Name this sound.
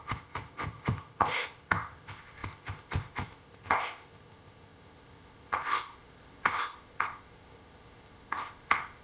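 knife chopping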